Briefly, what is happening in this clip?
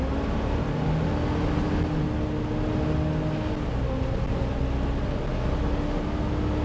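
Radiator cooling fan of a Volvo B7TL double-decker bus whining, the sound enthusiasts call the 'hoover', heard inside the bus over a low engine and road rumble.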